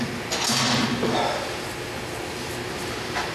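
A brief handling noise at the lectern about half a second in, a sharp scrape-like sound that fades quickly, with a fainter one near the end, over quiet room tone.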